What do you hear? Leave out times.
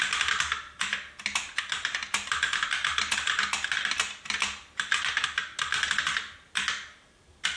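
Typing on a Micro Switch SW Hall-effect keyboard, uncased and lying flat on a desk.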